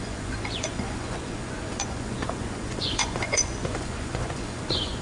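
Light clinks of porcelain teacups and lids being handled, a few separate soft taps spread over several seconds, with faint bird chirps in the background.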